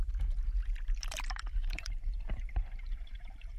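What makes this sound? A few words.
water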